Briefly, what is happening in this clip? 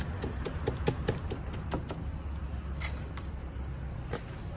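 Small gritty clicks and crunches of granular bonsai substrate being pressed down and worked into a wooden pot with a gloved hand and a stick.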